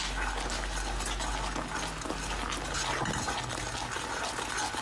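A wooden spoon stirring and scraping thick, bubbling jaggery syrup in a nonstick pan, with scattered small clicks. The syrup is being cooked past the soft-ball stage toward a slightly firmer set.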